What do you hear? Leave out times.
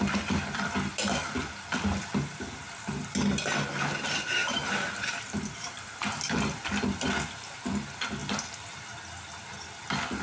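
Raw nendran banana slices frying in oil in an aluminium pot, stirred and scooped with a slotted steel spoon and a wire-mesh spider strainer. Irregular metal scrapes and clinks against the pot sound over a faint sizzle of the frying oil.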